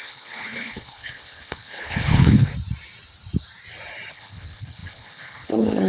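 Insects chirring in a steady high-pitched drone, with a brief low rumble about two seconds in.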